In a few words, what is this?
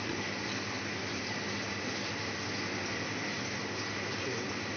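background noise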